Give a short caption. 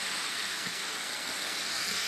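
Loud, steady rush of whirlwind wind and heavy driving rain during a puting beliung (small tornado).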